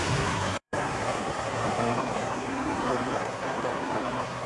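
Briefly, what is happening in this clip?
Motorcycle engine running while riding a winding mountain road downhill, its note rising and falling, with wind noise on the microphone.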